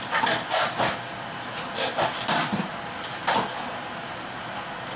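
Short knocks and rustles of hands handling the dismantled Akai GX-625 reel-to-reel deck's chassis and meter panel, about six in the first three and a half seconds, the loudest about halfway through, then quiet handling.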